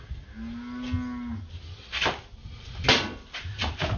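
A cow moos once, a single held call lasting about a second. It is followed by two sharp knocks about a second apart.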